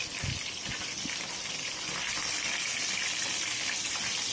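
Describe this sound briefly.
Hot oil sizzling steadily as masala-coated chicken drumsticks fry in a pan.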